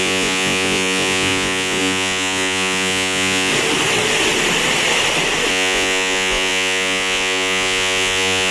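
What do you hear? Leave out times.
Märklin 3078 (Henschel DHG 500) model diesel shunter running under analog control, pulling four tank wagons over Märklin M-track with a steady, even rolling noise.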